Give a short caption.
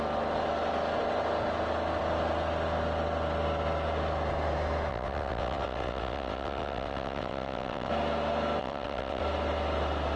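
Can-Am Spyder three-wheeled motorcycle running at road speed: a steady engine and road hum whose pitch wavers slightly.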